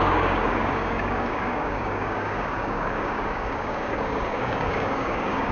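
Steady rush of wind and road noise on an action camera's microphone while cycling, loudest at the very start and easing within about a second.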